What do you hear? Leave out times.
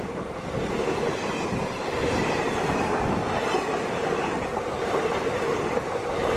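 A WDP4 diesel locomotive's multi-tone horn sounds in two blasts early on.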